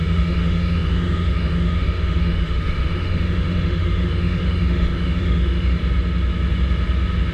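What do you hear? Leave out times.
Vespa GTS 300 ie scooter's single-cylinder engine running under way at a fairly steady speed, its pitch drifting gently up and down with the throttle.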